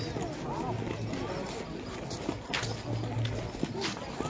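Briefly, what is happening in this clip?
Footsteps on stone paving, irregular clicks of shoes on the slabs, over the murmur of people talking at a distance.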